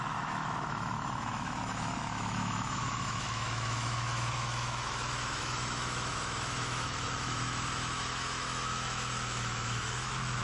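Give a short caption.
Reciprocating saw cutting through the steel top of a buried heating-oil tank, a loud, steady grinding rasp.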